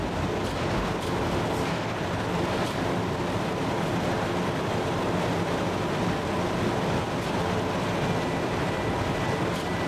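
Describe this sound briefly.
Steady clatter and hum of a sardine-can production line, with cans riding a conveyor and the machinery running.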